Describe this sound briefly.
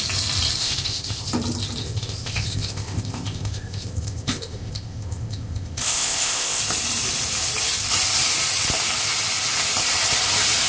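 Rupchanda (silver pomfret) fish frying in hot oil in a pan: a steady sizzle.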